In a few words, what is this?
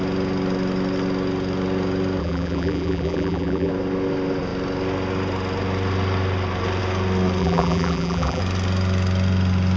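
lawn mower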